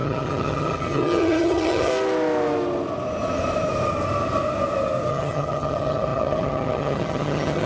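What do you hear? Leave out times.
Diesel freight locomotive's air horn sounding a series of blasts, a chord of several tones, as the train approaches.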